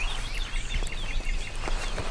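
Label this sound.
turkey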